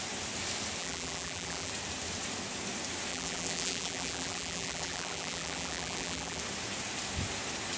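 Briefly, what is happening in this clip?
Steady heavy rain pouring down through tree foliage.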